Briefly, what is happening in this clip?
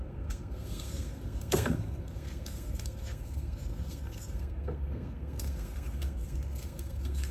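Oracal 813 vinyl stencil mask being peeled off a carved, painted wooden sign.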